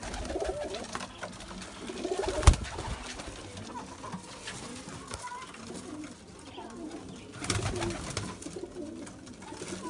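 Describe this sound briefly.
A flock of domestic pigeons cooing in a small loft, low coos repeating throughout.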